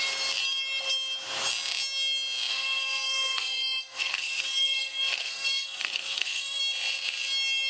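DeWalt router running at high speed with a steady high-pitched whine, its bit cutting the fin box slot into a glassed surfboard with a rasping noise that swells and fades; the cutting briefly drops off about three and a half seconds in.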